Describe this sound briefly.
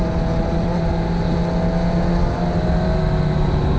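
Sport motorcycle engine running under way at cruising speed. Its note rises and falls with the throttle and shifts pitch in steps a couple of times.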